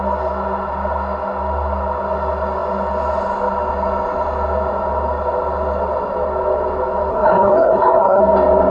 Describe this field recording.
metal pedestrian bridge from tram to metro station, above the motorway, (Sony PCM D50, DIY contact mics)